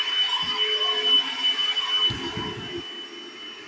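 Bissell SpotClean portable carpet cleaner's motor running steadily with a high whine over a rushing hiss. A few dull bumps come about two and a half seconds in.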